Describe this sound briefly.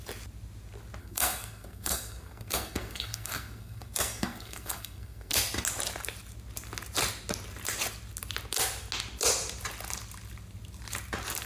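Hands working a soft slime mixed with foam beads and glitter, making sticky crackling pops and squelches.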